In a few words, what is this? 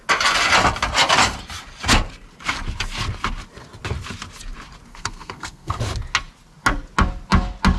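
hammer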